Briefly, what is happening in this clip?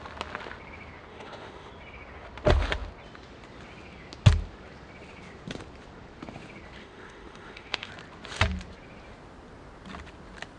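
Heavy wooden thuds of sawn log sections being set down on the ground and onto other logs.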